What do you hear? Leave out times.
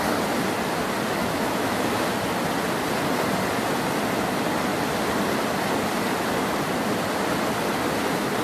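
Fast river rushing through whitewater rapids: a steady, even rush of water.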